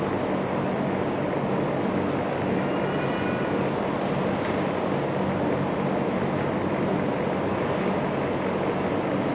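Steady low mechanical hum with a hiss of room noise throughout, with a faint brief high-pitched tone about three seconds in.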